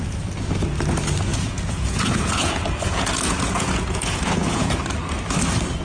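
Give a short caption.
Packaging being handled and opened by hand: crinkling, tearing and scraping, with irregular sharp clicks and knocks.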